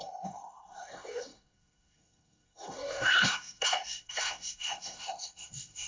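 A small child's wordless voice: a drawn-out cry that falls in pitch, then after a short pause a sharp rising squeal, followed by a run of short breathy sounds.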